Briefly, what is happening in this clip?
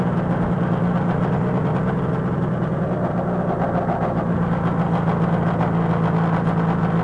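Rotax 503 two-stroke twin-cylinder engine of an ultralight trike running loud and steady at low power while taxiing. Its pitch dips and picks up again a few times as the throttle is eased and opened.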